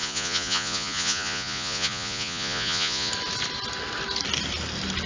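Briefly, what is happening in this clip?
Battery-powered Rail King toy train running on plastic track: a steady hiss from the small motor and wheels, with many irregular clicks.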